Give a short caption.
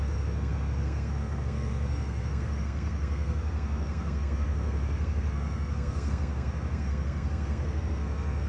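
Ferry engines running with a steady, loud, low drone and hum.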